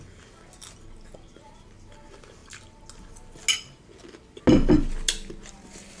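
A metal spoon clicks lightly against a bowl a few times while someone eats, with soft chewing. About four and a half seconds in comes a short, louder voiced sound that falls in pitch and fades over about a second.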